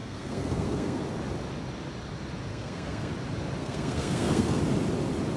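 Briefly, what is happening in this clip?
Sea waves breaking on a beach.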